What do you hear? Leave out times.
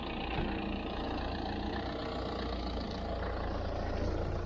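A car engine running at low speed as the car rolls slowly closer.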